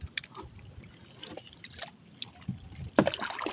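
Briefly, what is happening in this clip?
Wet trammel net hauled hand over hand out of the water, with water dripping and splashing off the mesh and occasional knocks.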